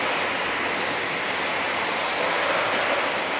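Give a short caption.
1/8-scale electric off-road RC buggies, including Tekno EB48s, running laps: high-pitched brushless motor whines that rise and fall as the cars accelerate and back off, over a steady noisy wash.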